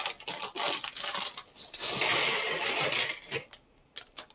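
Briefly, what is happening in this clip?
Thin plastic LEGO parts bag crinkling and rustling as it is handled and torn open, in two long bouts.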